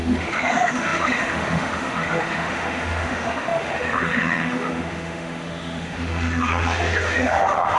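Helicopter running on the ground across the valley: a steady low engine-and-rotor hum that swells twice, with faint voices over it.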